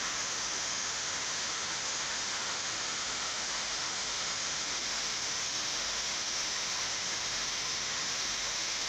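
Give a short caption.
Panasonic robot MIG welding: the arc gives a steady, loud hiss and crackle.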